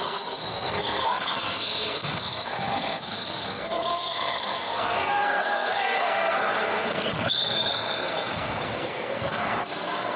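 Basketball game in a large, echoing gym: sneakers squeaking on the court, the ball bouncing, and players and spectators calling out. A short high whistle blast, most likely the referee's, comes about seven and a half seconds in.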